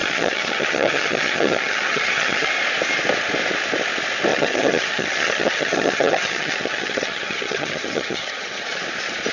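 Vehicle driving along a road: a steady hiss of road and tyre noise with irregular knocks and rattles, easing off slightly about seven seconds in.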